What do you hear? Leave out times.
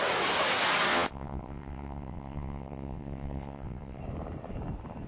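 F-35 fighter jet engines.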